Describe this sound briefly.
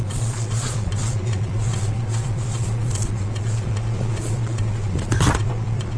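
Room tone with a steady low hum and faint regular ticking, broken by a few handling sounds as a cardboard trading-card box is picked up and handled.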